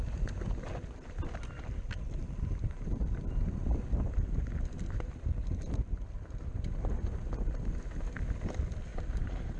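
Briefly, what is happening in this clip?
Wind buffeting the microphone of a camera on a mountain bike riding down a rocky singletrack, with a steady low rumble and frequent clicks and rattles from the bike over stones.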